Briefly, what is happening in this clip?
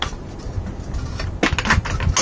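Irregular clicks and taps of a telescope tripod leg, its plastic mount bracket and a metal bolt being handled while the leg is fitted into the mount head.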